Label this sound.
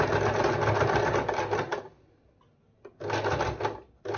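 sewing machine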